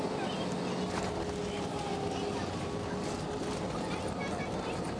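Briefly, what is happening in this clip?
Cabin noise of an Airbus A320 with CFM56 engines heard from a window seat over the wing on short final and landing: a steady rush of airflow and engine hum with a single tone sliding slightly lower in pitch.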